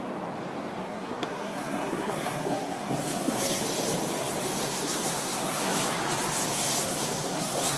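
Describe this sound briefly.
Highway traffic noise.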